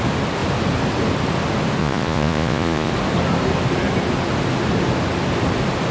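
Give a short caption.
Rocky mountain stream rushing steadily over boulders and small cascades.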